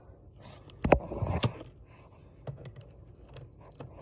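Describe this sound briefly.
Irregular clicks, snips and taps of scissors cutting the plastic ties that hold a toy dinosaur figure to its blister pack, with the plastic and card packaging rustling and knocking in between. There are a few louder clusters of knocks.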